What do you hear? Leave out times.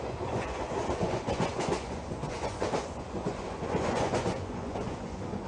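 Passenger train coach running at high speed: steady rumble and rush with the wheels clattering over rail joints, loud as heard from an open coach doorway.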